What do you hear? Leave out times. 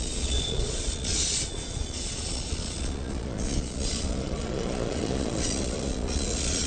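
Freight train's container-laden well cars rolling past close by: a steady rumble of steel wheels on rail, with high-pitched wheel squeal that comes and goes.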